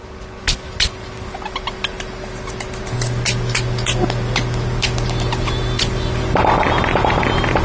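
Scattered sharp clicks and crackles over a low steady hum that comes in about three seconds in, with a burst of rapid, louder clicking near the end.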